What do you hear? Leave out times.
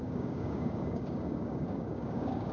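English Electric Class 37 diesel locomotive 37421 running through a station with a test train.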